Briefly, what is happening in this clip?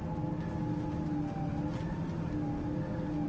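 Weiler S340 skidder's diesel engine running steadily as the machine drives, a steady drone whose pitch wavers slightly, with occasional faint sharp clicks.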